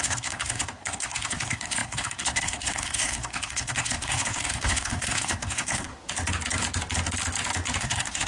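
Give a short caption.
Fast, continuous typing on a CM Storm Quickfire Stealth mechanical keyboard with clicky Cherry MX Green switches and tall Signature Plastics SA-profile keycaps: a dense stream of key clicks broken by a few short pauses.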